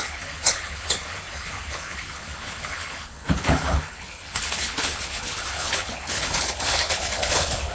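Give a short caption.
Kitchen handling sounds.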